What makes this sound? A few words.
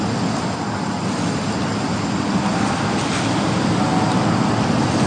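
background rumble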